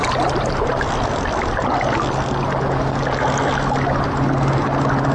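Small waves lapping and splashing at the lake shore, with a faint steady low hum underneath.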